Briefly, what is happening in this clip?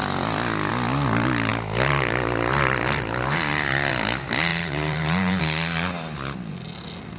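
Off-road dirt-bike engines racing on a cross-country track, revving up and dropping back again and again. At times more than one bike is heard at once.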